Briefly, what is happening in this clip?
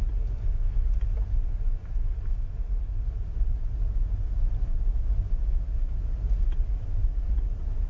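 Steady low rumble of a car on the move: road and engine noise from the car the video is filmed in.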